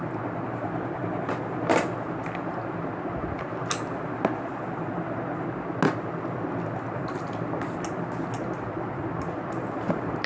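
A handful of short, sharp clicks and taps from small objects being handled, the loudest about six seconds in and a quick cluster near the end, over a steady background hiss.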